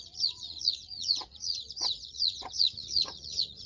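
Birds chirping rapidly and without pause: a dense run of short, high, falling chirps, several a second. Short soft knocks come about every half second in the second half.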